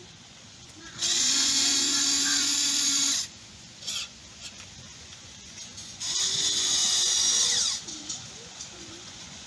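Electric motors of a Huina remote-control toy excavator whining twice, about two seconds each, as the boom and bucket move.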